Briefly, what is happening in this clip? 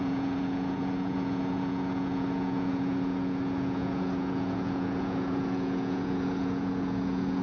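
Heavy farm diesel machinery at work, chiefly a John Deere 7450i self-propelled forage harvester chopping maize, with a steady engine and machine hum.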